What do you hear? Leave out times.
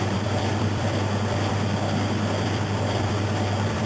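2002 Maytag Atlantis top-load washing machine running, its motor giving a steady, unbroken hum.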